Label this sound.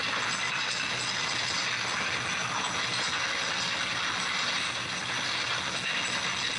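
film soundtrack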